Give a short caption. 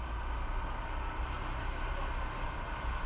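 Motorcycle riding at low speed, heard from the rider's camera: a steady low engine rumble with a constant hum higher up.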